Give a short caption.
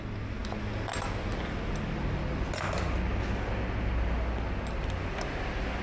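Small steel parts of a Mercedes 911 diesel injection pump clinking against metal as they are handled and set down during disassembly: a few scattered sharp clinks.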